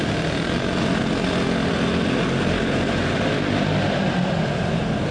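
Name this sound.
kart engine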